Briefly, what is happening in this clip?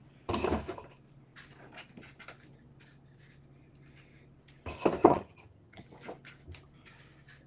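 Light clicks and rustles of objects being handled.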